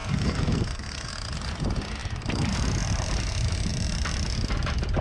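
Wind rumbling on the microphone over the low drone of the boat's engines, with a faint steady high whine through most of it.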